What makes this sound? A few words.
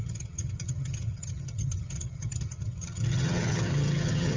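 car engine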